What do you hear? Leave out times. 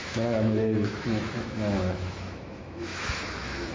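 Bodies and clothing rubbing and sliding on interlocking foam floor mats as wrestlers shift position, in several short brushing spells.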